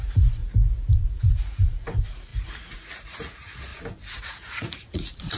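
Oil-painting brush dabbing and scrubbing paint onto a panel clipped to a palette box. A run of soft low thumps, about three or four a second, gives way to lighter scattered scrapes and taps, with one sharper tap near the end.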